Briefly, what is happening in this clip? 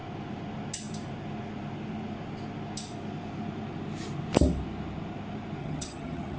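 Fingertip taps on a test bench's touchscreen.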